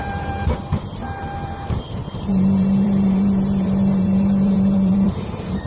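Stepper motors of a delta 3D printer running during proximity-sensor auto-calibration. There is a sharp click about half a second in, then a steady motor hum for about three seconds that stops abruptly.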